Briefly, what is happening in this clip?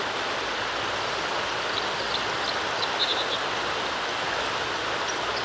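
Fast-flowing river water rushing steadily over rocks and shallow rapids, with a few faint high chirps now and then over it.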